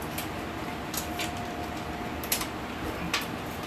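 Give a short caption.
Front-panel cables being pulled through a cable-routing hole in a steel PC case: a handful of light clicks and rustles over a steady background hiss.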